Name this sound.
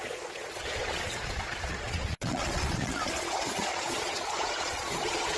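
stream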